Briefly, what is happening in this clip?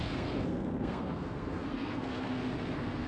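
Suzuki GSX-R1000 inline-four engine decelerating, its pitch falling steadily, under heavy wind rush on the onboard microphone.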